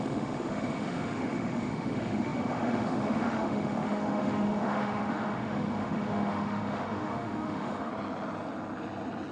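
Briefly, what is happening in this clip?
Aircraft engines during a departure.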